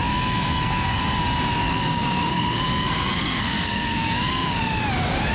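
FPV quadcopter's brushless motors whining steadily under throttle, the pitch wavering and dipping about four and a half seconds in before climbing again, over a low rushing noise.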